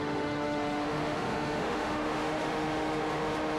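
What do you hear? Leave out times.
Electric motor and propeller of an S800 FPV model plane running at a steady cruise: a loud, steady drone with a higher tone that drifts slowly up and down. Wind rush hisses on the onboard camera's microphone.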